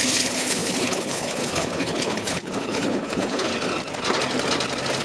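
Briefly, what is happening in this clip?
Engine and road noise of a moving vehicle heard from on board, a steady rumble with a brief hum and a few clicks and rattles.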